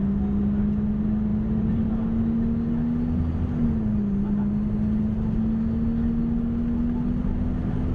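Diesel engine of a Nissan Diesel KL-UA272KAM city bus pulling under way. Its note climbs steadily with speed, drops once about three and a half seconds in as the bus shifts up a gear, then climbs again.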